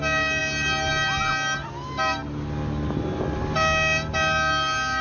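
A horn sounding long steady blasts: one of about two seconds with a short piece after it, then a gap, then another from about three and a half seconds in. Underneath, the low steady running of a small boat's motor.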